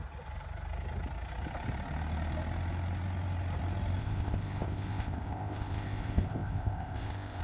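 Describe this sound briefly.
Fortschritt ZT 323 tractor's diesel engine running steadily under load while pulling a plough through the soil.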